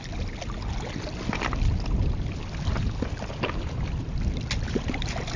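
Water splashing and dripping around a wire-mesh keepnet of crucian carp handled in the shallows, with scattered sharp clicks and a steady low wind rumble on the microphone.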